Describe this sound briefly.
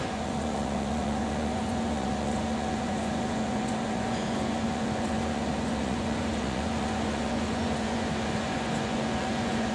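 Diesel locomotive idling: a steady engine hum with a droning tone over a hiss.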